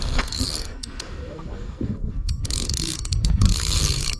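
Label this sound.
fishing reel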